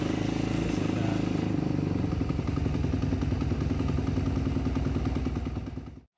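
2009 Suzuki RM-Z250's single-cylinder four-stroke engine running steadily on choke just after a first-kick cold start. The sound stops suddenly about six seconds in.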